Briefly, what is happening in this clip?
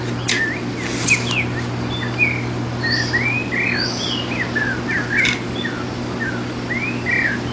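Small birds chirping continuously, many short quick calls overlapping, over a steady low hum.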